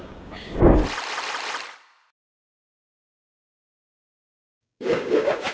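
Casual group talk, then a short, loud, breathy burst of noise about half a second in, after which the sound drops out to total silence for about three seconds before talking resumes near the end.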